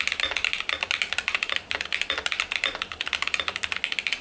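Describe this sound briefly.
Mechanical keyboard typing: a Cyberboard R3 with lubed Boba U4T tactile switches, an aluminium plate, full foam and POM jelly keycaps, fast continuous keystrokes.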